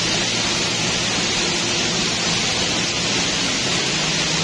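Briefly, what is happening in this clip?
Steady rush of a waterfall about 25 m high: an even, loud hiss of falling water with no breaks.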